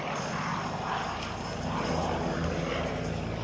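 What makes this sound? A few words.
airplane engine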